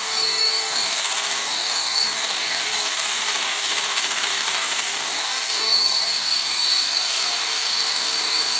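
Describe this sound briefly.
Festool Domino joiner running while it cuts mortises in a wooden panel for floating-tenon dominoes: a steady high motor whine whose pitch sags several times as the cutter plunges into the wood.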